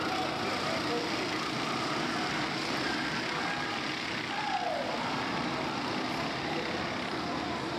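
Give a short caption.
Many racing kart engines running together at high revs as the pack passes through the bends, their overlapping notes blended into one dense, steady buzz.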